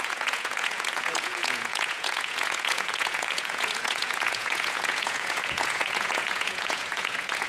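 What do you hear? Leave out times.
Audience applauding: steady clapping from many hands.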